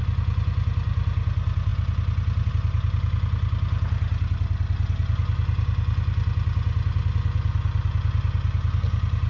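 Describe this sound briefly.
A small vehicle's engine running steadily under way on a rough trail.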